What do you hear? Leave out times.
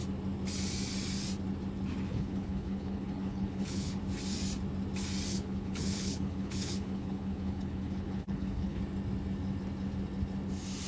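Workshop electric motor humming steadily, with light scraping strokes.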